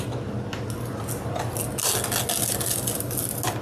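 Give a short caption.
Plastic wrap being pulled from its box and torn off on the cutter.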